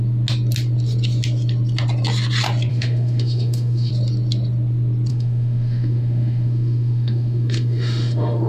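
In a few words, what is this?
phone handling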